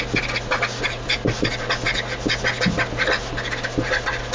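Felt-tip marker writing on paper: faint, quick scratching and squeaking strokes as letters are drawn one after another.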